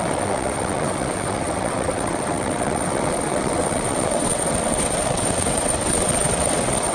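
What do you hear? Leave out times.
Rescue helicopter's turbine engines and rotor running loud and steady, heard from the open cabin door while the helicopter moves into a hover, with a high steady turbine whine over the noise.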